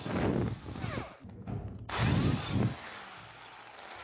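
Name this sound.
hand sanding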